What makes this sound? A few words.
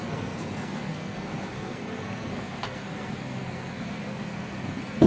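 vehicle engine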